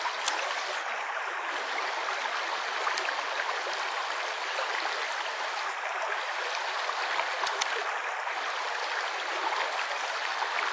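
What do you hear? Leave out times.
A river flowing over a shallow stretch: a steady, even rush of running water, with a few faint ticks.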